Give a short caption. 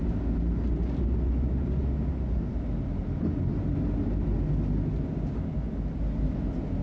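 Diesel engine of a VolksBus 17.230 OD city bus idling steadily at a standstill, a low rumble whose pitch drifts a little.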